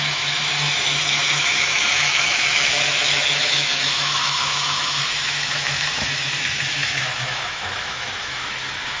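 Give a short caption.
N gauge model diesel locomotive running along the track.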